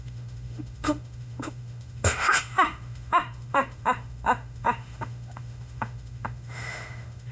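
A person's voice laughing in a quick run of short bursts, about two to three a second, that fade away, over a steady low microphone hum.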